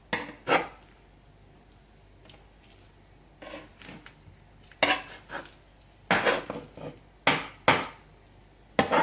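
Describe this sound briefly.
Metal slotted spatula scraping and knocking on a wooden chopping board as it scoops up, flips and presses down raw burger mince mixed with grated cheese.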